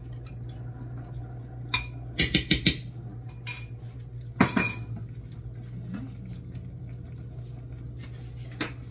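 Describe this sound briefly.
Spoon clinking and tapping against a bowl and a large aluminum stockpot as chopped herbs are knocked into the pot.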